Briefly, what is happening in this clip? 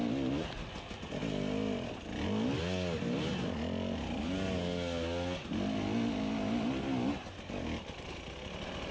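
Husqvarna TE300i two-stroke dirt bike engine running under load on a rocky climb, its revs rising and falling with the throttle.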